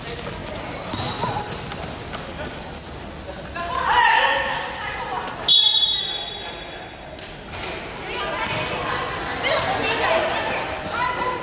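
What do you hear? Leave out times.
Live basketball play on a hardwood gym floor: the ball bouncing, many short high sneaker squeaks, and indistinct player shouts in a large echoing hall.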